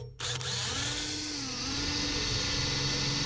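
Cordless drill spinning a small pilot bit through a boat's fiberglass deck, running steadily for about three seconds before stopping. Its motor whine dips in pitch partway through.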